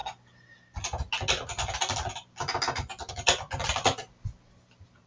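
Fast typing on a computer keyboard: two quick runs of key clicks, each about a second and a half long, with a short break between them and a few stray clicks before and after.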